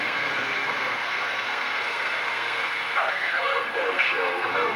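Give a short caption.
Voices heard over a Galaxy CB radio's speaker, steady static with far-off stations talking through it, too unclear to make out.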